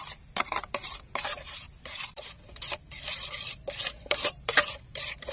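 Setua (freshwater mussels) in their shells being mixed with spice paste and a little water, the shells scraping and clicking against each other and the vessel in quick irregular strokes.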